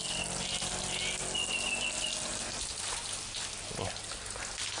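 Garden hose jet spraying against a fiberglass boat hull, the water spattering and dripping off it; the spray eases off about three seconds in, and a single knock follows near four seconds.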